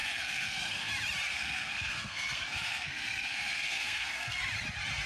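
A large flock of little corellas calling all at once, a continuous dense screeching din from many birds together, over a low rumble of city traffic.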